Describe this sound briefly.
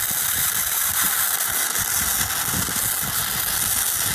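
Wire-feed welding arc running a bead along a steel seam of a shipping-container roof: a steady crackling sizzle.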